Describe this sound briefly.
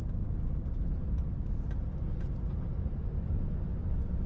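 Volvo FH540 truck's 13-litre inline-six diesel engine and road noise heard from inside the cab: a steady low drone.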